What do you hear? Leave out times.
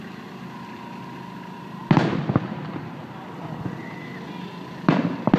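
Aerial fireworks shells bursting at a distance.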